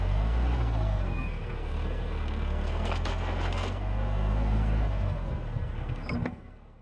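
A compact tractor's diesel engine running steadily as the tractor pushes snow with a front-mounted snowplow, with a pitched tone above the engine note that rises and falls. The sound falls away about six and a half seconds in.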